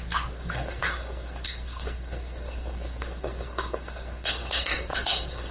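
Close-up mouth sounds of someone chewing a mouthful of fries: soft, wet clicks and smacks, with a short cluster of louder smacks about four and a half seconds in.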